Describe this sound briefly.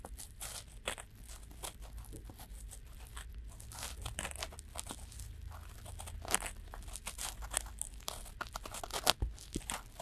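Cotton swabs rubbing and scraping in both ears of a binaural microphone at once: close, irregular crackling and scratching with sharper, louder scrapes now and then.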